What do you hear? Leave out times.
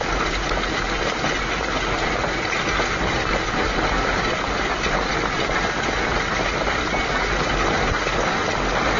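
Steady rushing noise of wind and track at racing speed on a helmet-mounted camera behind a trotting horse in a harness-racing sulky.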